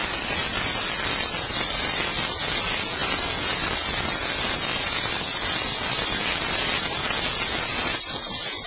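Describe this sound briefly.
Steady high-pitched hiss with almost no low sound beneath it, changing in tone abruptly a few times.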